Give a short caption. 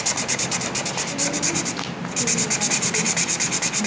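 Felt-tip marker scribbling on paper while colouring in. A fast run of short back-and-forth strokes that breaks off briefly a few times.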